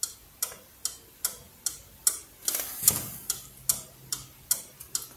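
Bentele pendulum night clock ticking faintly and evenly, about two and a half ticks a second. A brief soft noise comes about halfway through.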